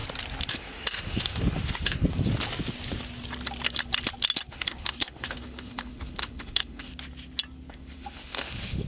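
Rail fastening bolt and steel clamp plate being shaken by a gloved hand, giving irregular metal clicks and knocks: the fastening is loose, a sign of the track's poor condition. A faint steady hum sits underneath through the middle.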